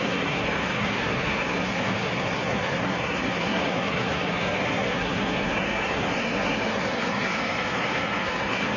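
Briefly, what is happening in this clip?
Massey Ferguson 385 tractor's four-cylinder diesel engine running hard and steadily under load as it drags a heavily laden sugarcane trolley through loose sand.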